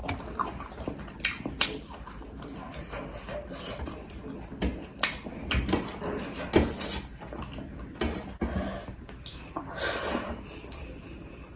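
Close-up eating sounds: chewing buff meat and rice with many sharp wet mouth clicks and smacks, and fingers mixing rice and meat on a steel plate. A longer, louder rustle comes about nine and a half seconds in.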